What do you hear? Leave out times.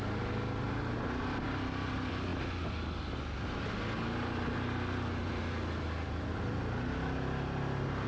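Side-by-side off-road vehicle's engine running while driving over sand, heard from inside the cab.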